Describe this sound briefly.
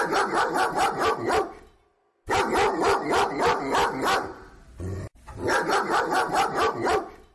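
Dog barking in quick runs of about seven barks each, the runs coming one after another with short pauses between them.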